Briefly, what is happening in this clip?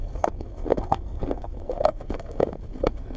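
Close-miked crunching and chewing of dry clay bars: many sharp, irregular crunches as pieces are bitten off and ground between the teeth.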